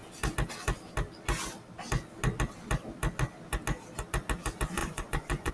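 Rapid, irregular light clicking, several clicks a second, with uneven gaps between them.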